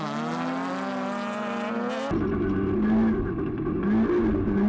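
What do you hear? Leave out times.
Rallycross car engines at race speed, their pitch rising and falling repeatedly as the drivers rev through gear changes.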